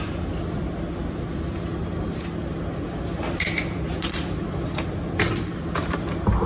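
Small metal tools and fuel pump parts being handled, giving a few scattered sharp clicks and clinks over a steady low hum.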